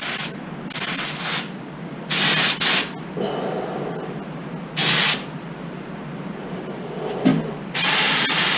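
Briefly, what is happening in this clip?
Gravity-feed compressed-air spray gun spraying Cerakote in repeated short trigger pulls.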